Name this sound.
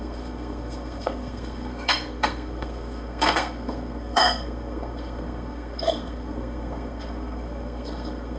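tap water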